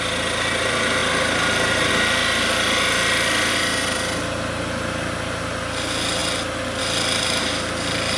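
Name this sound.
wood lathe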